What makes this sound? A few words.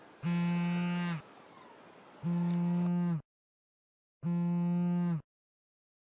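buzzer tone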